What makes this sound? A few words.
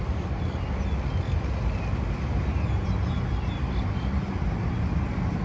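traffic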